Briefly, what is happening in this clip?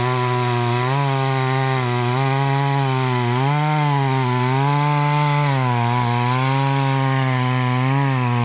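Solo by AL-KO 652 two-stroke petrol chainsaw at full throttle cutting through a thick log. The engine note sags and recovers again and again as the chain loads up in the wood.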